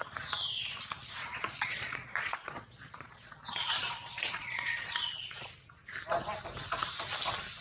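Macaques making short, high-pitched squeaks and chirps, several of them gliding downward, mixed with scattered light clicks and rustles.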